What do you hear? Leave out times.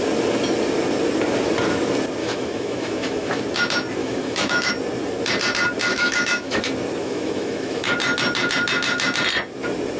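Blacksmith's hammer striking red-hot steel on an anvil, each blow ringing with a high anvil tone. It comes in bursts: a quick run of heavy blows, a few scattered strikes.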